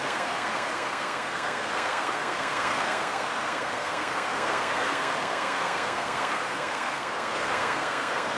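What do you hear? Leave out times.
Heavy rain pouring down onto corrugated roofs and running off the eaves: a loud, steady rushing hiss.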